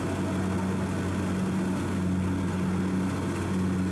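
Kubota DC-70 combine harvester running steadily while cutting rice in a wet paddy. Its diesel engine holds a constant low hum under working load.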